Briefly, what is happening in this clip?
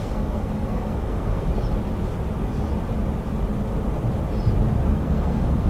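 Road and engine noise inside the cabin of a moving Toyota Crown sedan: a steady low rumble.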